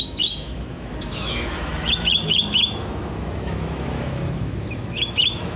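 Sooty-headed bulbul singing in short, sharp, high chirps. There is a quick run of about four notes around two seconds in and a pair near the end, over steady low background noise.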